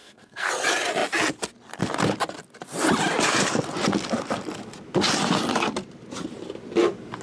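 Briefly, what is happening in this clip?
Shrink-wrapped trading-card hobby boxes being pulled out of a cardboard shipping carton and set down: cardboard and plastic wrap scraping and rustling, with scattered knocks and thuds as boxes are handled and stacked.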